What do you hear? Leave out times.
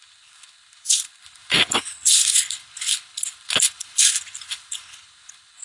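A red fox cub nosing and sniffing right at the trail camera.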